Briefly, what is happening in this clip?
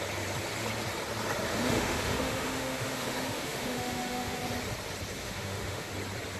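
Small ocean waves breaking and washing up on a sandy beach.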